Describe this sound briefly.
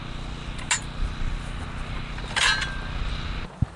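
Sharp metal clanks from a red high-lift farm jack working a steel T-post, three in all, the last one ringing briefly.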